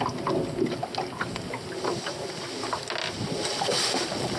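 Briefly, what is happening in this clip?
Choppy lake water lapping and slapping against a small boat's hull in the wind, with scattered knocks and clicks on board.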